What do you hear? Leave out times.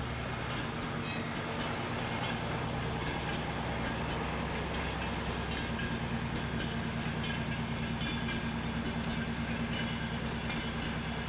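Diesel locomotive climbing a grade under heavy load, its engine running loud and steady.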